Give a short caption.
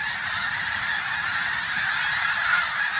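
A large flock of snow geese honking all together in a dense, unbroken clamour.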